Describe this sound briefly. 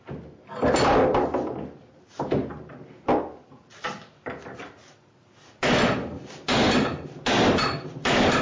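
Claw hammer striking a 3D-printed PLA+ plastic lathe faceplate clamped in a steel bench vise.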